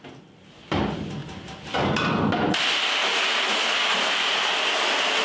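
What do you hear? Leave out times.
Garden hose with a pistol-grip spray nozzle spraying water onto a screen-printing screen to rinse off ink and ink remover.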